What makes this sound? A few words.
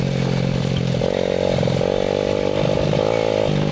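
motorcycle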